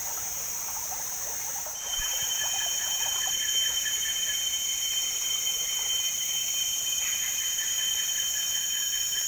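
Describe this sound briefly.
Tropical forest insects calling together in steady, high-pitched drones.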